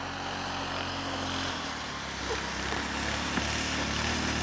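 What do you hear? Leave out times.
Snowmobile engines running and revving, among them the small 200cc engine of a mini snowmobile, the pitch rising and falling as the sleds move.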